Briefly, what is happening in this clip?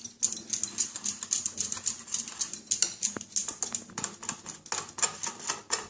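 Wire whisk beating thin atta-and-semolina batter in a glass bowl.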